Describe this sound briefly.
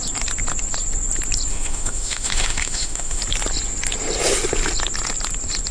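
Fish flapping and splashing in a shallow muddy puddle, a scatter of wet slaps and clicks, over a steady high-pitched insect drone.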